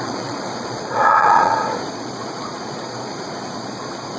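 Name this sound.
sniff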